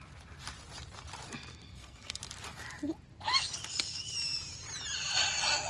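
Crinkling rustle of a banana-leaf parcel of fried sardines being unwrapped. From about halfway in, a small child's high-pitched squealing voice comes in and is the loudest sound.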